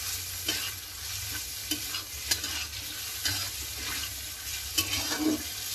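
Sliced onion and capsicum with ginger and garlic sizzling in oil in a kadhai, stirred with a metal spatula that scrapes and clinks against the pan at irregular moments, about once a second.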